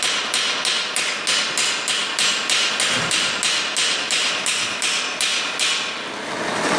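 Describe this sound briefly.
Gas torch hissing as it heats a steel rivet.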